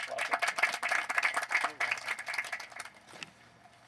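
A small seated audience applauding, many hands clapping at once; the clapping dies away about three and a half seconds in.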